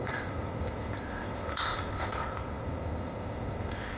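A single sharp click about halfway through, followed by a couple of faint ticks, as the opened speedometer's metal drive-gear housing is handled, over a steady low hum.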